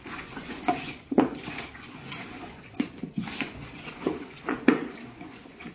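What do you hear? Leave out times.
A hand squelching and sloshing wet marinated chicken pieces around an aluminium pot, with irregular knocks and clicks against the pot's metal side.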